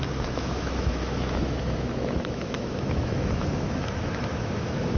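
Cars driving one after another through flash-flood water over a road, their tyres throwing up a steady splashing spray over a low engine rumble.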